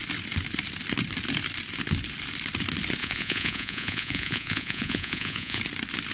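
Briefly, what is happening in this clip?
Steady rain, its individual drops heard as a dense, irregular stream of ticks and taps.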